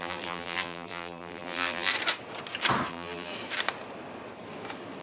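Irregular clinks, knocks and scrapes of utensils and containers in a commercial kitchen during food preparation, with a louder knock about two and a half seconds in.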